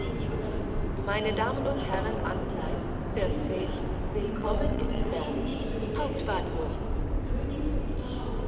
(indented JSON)
{
  "title": "berlin, main station, track 14",
  "date": "2009-05-28 11:25:00",
  "description": "soundmap d: social ambiences/ listen to the people - in & outdoor nearfield recordings",
  "latitude": "52.52",
  "longitude": "13.37",
  "altitude": "22",
  "timezone": "Europe/Berlin"
}